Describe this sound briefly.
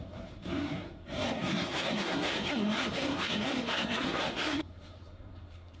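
Hand saw cutting through a thick wooden seat blank: a few light starting strokes.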